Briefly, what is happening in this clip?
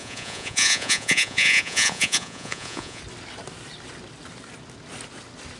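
Eggplant leaves rustling in a run of short bursts as the plant is pushed aside and handled.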